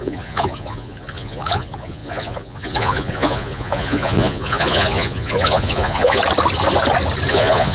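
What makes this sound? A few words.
water lapping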